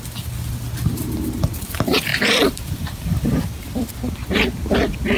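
Six-week-old Shetland sheepdog puppies play-fighting, giving short yips and squeaks, the loudest about two seconds in.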